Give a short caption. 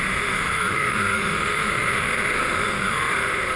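Two-stroke snowmobile engine running at a steady pitch under way.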